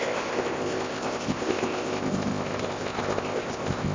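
Heavy rain falling steadily on the shepherds' tarp tent, an even hiss of many drops.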